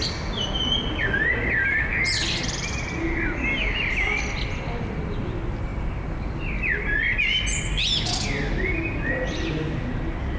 Brussels, Molierelaan, Birds and cats.
Avenue Molière, Des oiseaux et un chat sur la cour intérieure.